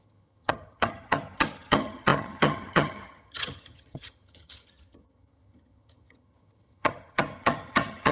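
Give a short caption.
Wooden mallet striking a bench chisel, chopping waste out of a notch in black walnut.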